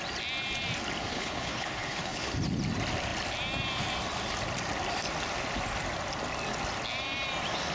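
Distant sheep bleating three times, each call about half a second long, over a steady background hiss. There is a low thump about three seconds in.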